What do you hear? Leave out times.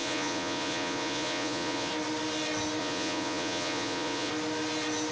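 Bacci automatic copy lathe turning hickory wheel-spoke blanks: motors and cutter heads running with a steady hum of several fixed tones over the hiss of wood being cut.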